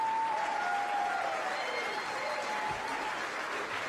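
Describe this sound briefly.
A concert audience applauding steadily.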